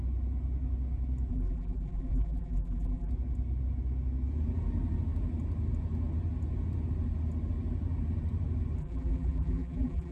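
Excavator's diesel engine running with its hydraulics working the bucket and thumb through their travel; the engine's sound grows heavier about four and a half seconds in.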